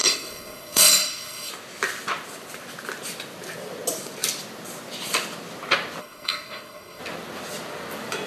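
A roll of sealing film being handled at a cup sealing machine: one sharp knock about half a second in, then scattered light clicks and taps.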